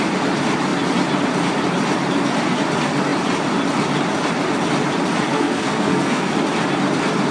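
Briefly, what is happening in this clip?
Nanjiang HD-330 roll-fed square-bottom paper bag machine running steadily in production, a loud, even mechanical noise from the machine as it turns out kraft paper bags.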